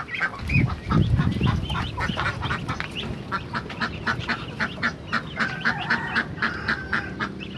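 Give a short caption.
A flock of ducks quacking in fast runs of short, repeated calls.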